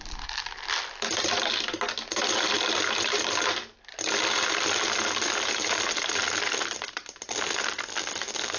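Dry dog kibble pouring into a plastic pumpkin-shaped jar: a dense rattling patter of pellets hitting the plastic and each other, with two short breaks in the pour.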